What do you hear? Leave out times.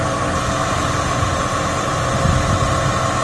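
Farm tractor's diesel engine running at low speed while pulling a loaded trailer.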